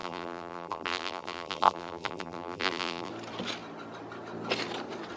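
Footsteps crunching on gravel and dirt, irregular steps about half a second to a second apart, over a faint steady hum.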